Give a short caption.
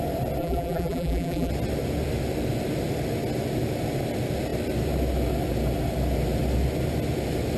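Steady, loud rush of air over a glider's canopy, heard inside the cockpit in flight.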